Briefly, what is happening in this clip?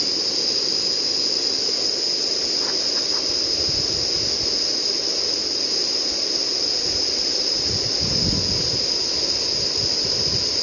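Coal-fired Gauge 1 live-steam Royal Scot class model locomotive hissing steam.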